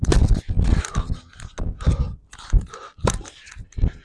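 Tennis rally with racket strikes on the ball, the sharpest hit coming about three seconds in, over wind buffeting the microphone.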